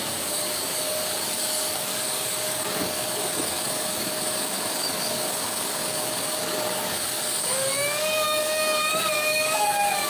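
Deerma DX115C corded stick vacuum cleaner motor spinning up at the start, then running steadily with a constant whine and a high whistle over the rush of air as it is pushed over a rug. From about seven and a half seconds in, a wavering higher tone with overtones joins it.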